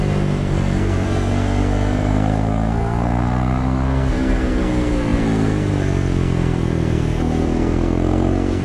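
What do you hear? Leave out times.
Husqvarna Vitpilen 401's single-cylinder engine pulling under way on board the bike. Its pitch climbs under throttle and falls back again, several times over, with a few sudden drops.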